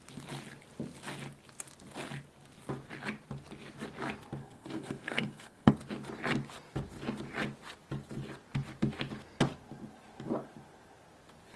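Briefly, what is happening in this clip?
Berry bagel dough being kneaded by hand on a silicone baking mat.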